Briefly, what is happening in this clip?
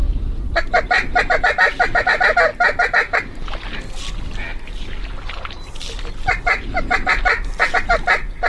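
Duck quacking.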